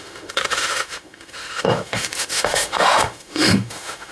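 Irregular handling noises from Styrodur foam and thin LED wires: the wires rubbing and scraping against the foam as they are pulled through holes, with a sharp click about two seconds in and a short knock near the end.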